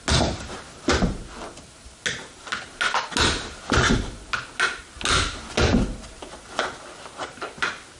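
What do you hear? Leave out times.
A carpet knee kicker is bumped with the knee again and again, making a series of sharp thumps as the carpet is stretched flat to get the wrinkles out.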